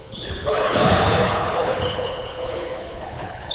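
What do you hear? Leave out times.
Volleyball being played in a gymnasium: repeated sharp slaps of the ball off players' hands and forearms, and thuds of it on the wooden floor, echoing in the hall.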